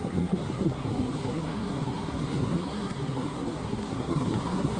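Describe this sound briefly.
Engine of a wooden outrigger fishing boat running steadily under load as the boat pushes out through breaking waves, with wind on the microphone.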